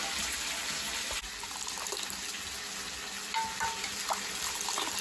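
A metal ladle stirring and scooping thick yellow liquid in an aluminium pressure cooker, with a few sharp metallic clinks against the pot. The loudest clink, about three seconds in, rings briefly, over a steady low hiss.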